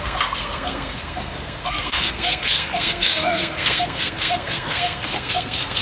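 Rhythmic scraping strokes, about four a second, starting about two seconds in, over a faint short chirp repeating about twice a second.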